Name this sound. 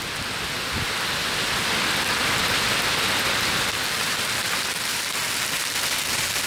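rain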